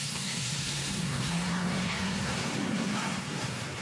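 Pad thai noodles and bean sprouts sizzling on a large flat griddle pan as they are stir-fried with two spatulas. A low hum swells through the middle and eases off near the end.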